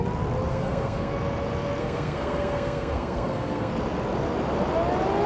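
Air raid siren wailing: its pitch rises, holds, falls a little after three and a half seconds in and starts to rise again near the end. This rising-and-falling wail is the warning of an incoming air raid. A low steady rumble runs underneath.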